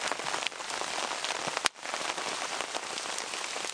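Steady rain falling on a canvas tarp shelter, a dense patter of many small drop impacts. There is a sharp click and a momentary break in the sound just under two seconds in.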